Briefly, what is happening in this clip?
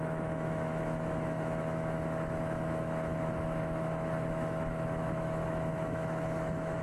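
Outboard motor running under way on an aluminium motorboat, with water rushing along the hull.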